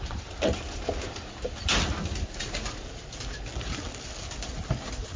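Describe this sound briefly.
Pigeons cooing in a loft, with a plastic bag of grain crinkling and rustling as a hand scoops feed from it.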